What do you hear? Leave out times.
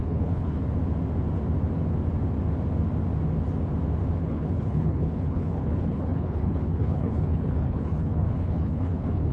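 Steady low drone of a ship's engine, heard on board the vessel, with a faint steady hum above it.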